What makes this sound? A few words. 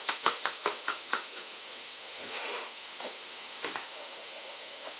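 taps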